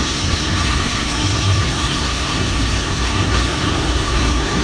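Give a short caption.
Chopped onions going into hot oil in a stainless steel pan.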